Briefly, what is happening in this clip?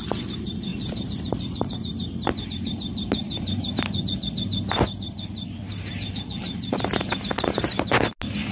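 A fast, high-pitched chirping trill from a small animal, repeating on and off, over low steady background noise, with sharp clicks and knocks now and then.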